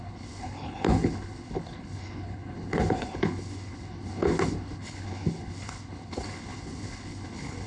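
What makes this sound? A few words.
knife chopping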